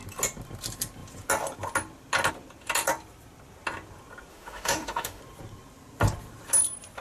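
Scattered metallic clicks and clinks of a spark plug socket and T-handle wrench on the cylinder head of a 1970 Briggs & Stratton 2 hp engine as the spark plug is worked loose. The taps come irregularly, with quiet gaps between them.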